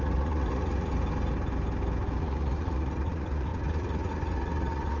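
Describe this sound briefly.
Mitsubishi L200 pickup's 2.5-litre four-cylinder diesel engine idling steadily.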